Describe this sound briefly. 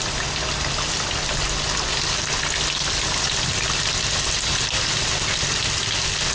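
Pieces of chicken karaage deep-frying in hot oil in a small pot: a dense, steady crackling sizzle with many small pops. This is the first fry of a double fry.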